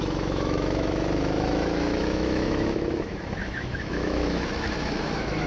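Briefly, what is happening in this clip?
A go-kart's motor running under the driver's own kart, its pitch rising and falling as the kart speeds up on the straights and eases off for corners.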